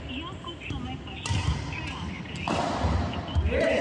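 Badminton rally: two sharp racket strikes on the shuttlecock, about a second and a half and just under three seconds in, with players' feet thudding on the court floor between them.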